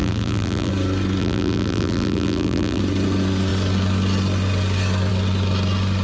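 An engine running steadily at an even speed, a low, constant hum with no revving.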